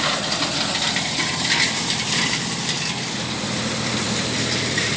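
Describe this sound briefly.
Tractor-powered corn sheller running steadily under a tractor engine's constant hum, shelling ears of corn as they are fed in.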